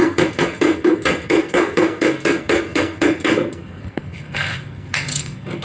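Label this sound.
stirring bucket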